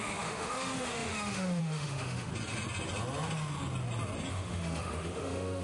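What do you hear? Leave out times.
Several banger racing cars' engines running at once, their notes repeatedly rising and falling as the drivers rev, lift off and pass at different distances.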